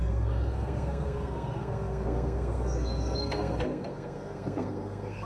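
Excavator working: a steady low machine drone that changes and thins about three and a half seconds in, with a few short high chirps and light clicks around two and a half to three and a half seconds in.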